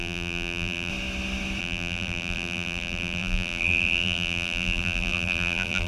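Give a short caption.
Boat's outboard motor running steadily at speed while towing a banana boat, over the rush of water and wind.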